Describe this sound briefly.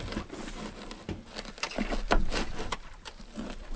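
Irregular clicks, knocks and rattles of longline hooks and bait being handled while baiting halibut longline hooks.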